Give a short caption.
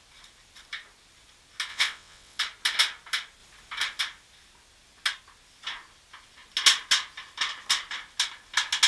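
Thin sheet-metal roll-up stove flue pipe crackling and clicking as it is flexed and rolled round a titanium storage tube by hand.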